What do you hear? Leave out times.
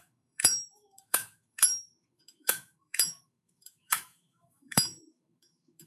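Brass Zippo-style windproof lighter, a high-grade replica, flicked open and snapped shut over and over: a string of about thirty sharp metallic clicks, many with a bright ringing clink.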